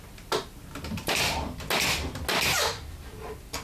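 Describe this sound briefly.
Pneumatic nailer firing into a plywood panel.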